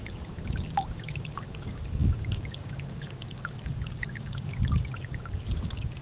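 Shallow water trickling and plinking through grass in a marshy pool, with many small scattered drips, over a low rumble that swells twice.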